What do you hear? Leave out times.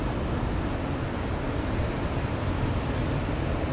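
Steady wind rushing over the microphone of an electric mountain bike being ridden along, a dense low rumble with no breaks.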